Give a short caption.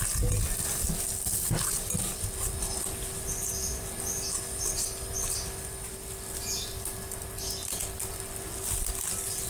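Bread dough being kneaded by hand in a glass bowl.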